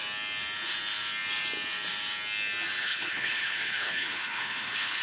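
Small electric hair trimmer buzzing steadily with a high-pitched whine as it is run over a baby's scalp, taking off the last of the hair.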